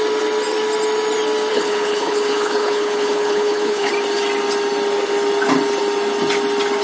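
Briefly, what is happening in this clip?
A steady hum with one constant mid-pitched tone and fainter higher tones, broken by a few faint clicks.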